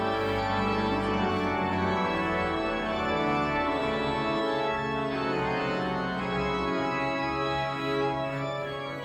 San Marco, Wenecja, Włochy - Soundcheck before the organ concert
Soundcheck before the organ concert.
OLYMPUS LS-100
11 December 2016, ~15:00